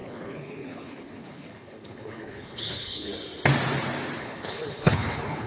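Basketballs bouncing on a hardwood gym floor, a few irregular bounces in the second half, each echoing in the large sports hall.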